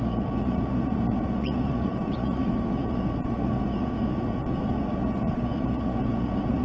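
Steady low outdoor rumble with a constant thin electrical hum tone running through it; a brief high rising chirp about one and a half seconds in.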